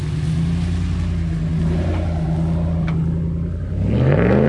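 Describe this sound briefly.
Ram 1500's Hemi V8 engine running under throttle as the pickup drives across a field.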